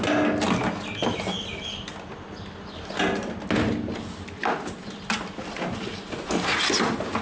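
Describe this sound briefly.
Irregular knocks, clatters and rustling as a metal tool chest and a cardboard box of tools inside it are handled and the box is lifted out.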